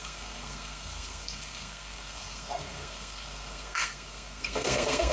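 Chicken sizzling gently in oil in a wok on a gas hob. About four seconds in there is one sharp click, and near the end a quick clatter of rapid clicks and rattles from the stove or pan.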